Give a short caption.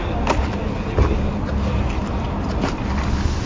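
Open-air market ambience: a steady low rumble with distant voices, and a few short sharp clicks.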